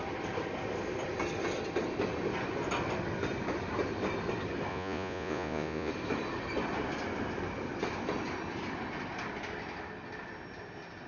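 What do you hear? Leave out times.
Freight cars rolling past at close range, wheels clacking over the rail joints with a little wheel squeal, and the locomotive's horn blowing faintly in the distance for a crossing further down the line.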